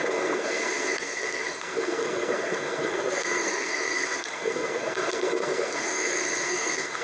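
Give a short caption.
Scuba diver breathing through a regulator underwater.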